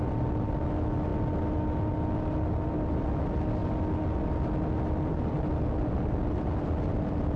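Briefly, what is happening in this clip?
Sport motorcycle engine running at a steady highway cruise under heavy wind rush.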